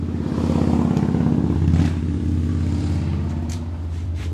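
A motor running with a steady low hum and a fast rhythmic pulsing, loudest in the first two seconds and then easing off a little.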